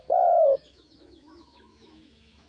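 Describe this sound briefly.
Spotted dove cooing at close range.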